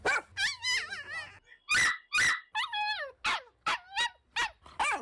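Dogs barking and yelping in quick succession, about two calls a second, some high-pitched with a wavering pitch like whining; the two loudest barks come about two seconds in.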